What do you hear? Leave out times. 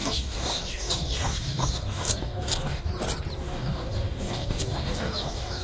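Domestic chicks peeping.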